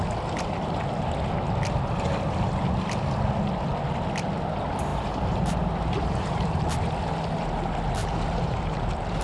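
Wind on the microphone and small waves lapping on a rocky shoreline, a steady rumbling hiss, with a light click about every second and a quarter.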